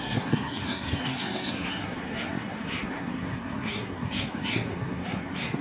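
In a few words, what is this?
bird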